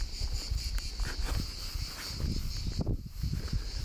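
Steady, high insect chirring like crickets, which dips briefly about three seconds in, over irregular low thumps and rustling from a handheld camera being moved about while walking.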